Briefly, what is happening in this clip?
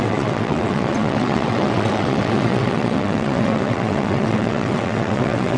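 A motor running steadily, with a constant hum under a noisy wash.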